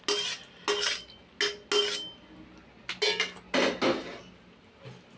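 Metal spatula knocking and scraping against a frying pan as the last of the tauco sauce is scraped out onto the plate: sharp, ringing clacks about every half second, then a quicker cluster of knocks and scrapes around three to four seconds in.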